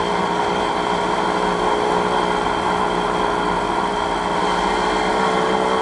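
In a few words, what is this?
motorcycle engine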